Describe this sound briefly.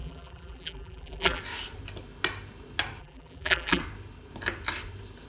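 Knife slicing a pepper.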